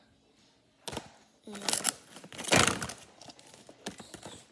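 A few hard knocks and thuds of plastic slime containers being handled and set down on a wooden table, the loudest just under three seconds in.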